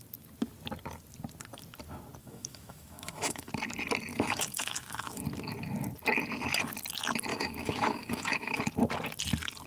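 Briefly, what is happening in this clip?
Close-miked eating sounds: a person slurping and chewing instant ramen noodles in spicy broth, with many wet mouth clicks and smacks.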